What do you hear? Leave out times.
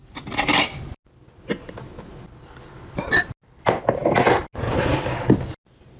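Ceramic and glass kitchen items handled and set down on a granite countertop: scattered separate knocks and clinks.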